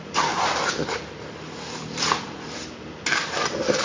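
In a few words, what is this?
mortar mixing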